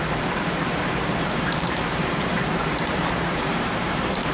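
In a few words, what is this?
computer mouse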